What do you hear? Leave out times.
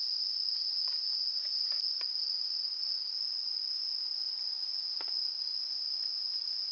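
Night insects trilling in one high, unbroken tone.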